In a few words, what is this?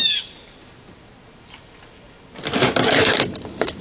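bird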